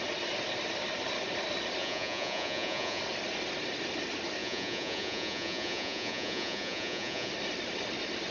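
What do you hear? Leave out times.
Passenger train coach running at speed, heard from inside at the rear of the train: a steady rolling rumble of wheels on rail with a faint whine, without regular rail-joint clicks.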